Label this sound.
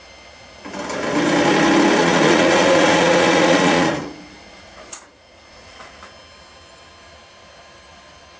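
hydraulic press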